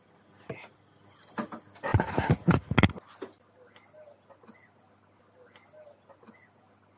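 A burst of clattering knocks and rustling lasting about a second, a little over one and a half seconds in, after a couple of single knocks; then faint scattered chirps.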